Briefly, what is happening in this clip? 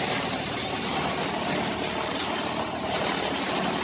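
Tractor-PTO-driven chaff cutter running at steady speed with its tractor engine, a continuous loud mechanical din, while long poles are fed into its cutter.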